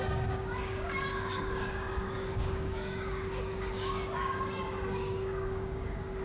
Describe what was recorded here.
indoor freizeitaktivitäten, project: : res´onanzen - neanderland - social ambiences/ listen to the people - in & outdoor nearfield recordings